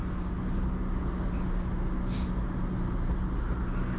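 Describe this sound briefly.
Big-single-turbo MKIV Toyota Supra's 2JZ straight-six with a straight-piped exhaust, heard from inside the cabin. It runs at steady revs while cruising.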